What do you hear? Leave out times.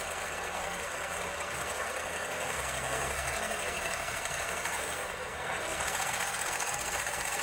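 Semi-automatic tape cutting machine running, a steady mechanical noise.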